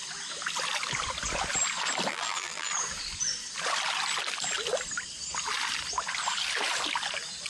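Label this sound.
wading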